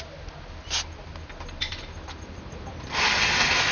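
Two short knocks of tools on metal under a pickup's steering rack, then about three seconds in a loud, steady spray hiss begins.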